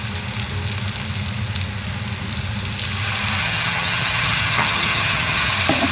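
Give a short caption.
Onion, garlic and celery sizzling in hot oil in a frying pan.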